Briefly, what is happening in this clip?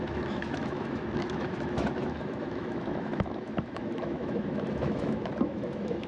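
Bicycle riding noise: tyres rolling over a rough surface, with scattered clicks and rattles from the loaded touring bike.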